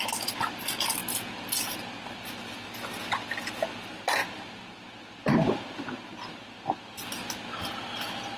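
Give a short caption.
Trading card boxes, packs and cards being handled on a desk: scattered light clicks, taps and rustles at irregular intervals.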